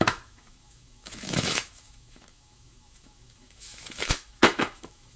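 A deck of oracle cards being shuffled by hand: two longer rustling shuffles, about a second in and about three and a half seconds in, with a few sharp clicks of the cards between and after them.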